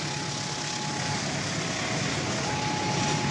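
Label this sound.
level crossing alarm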